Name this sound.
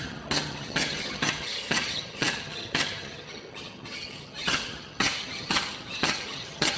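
clicks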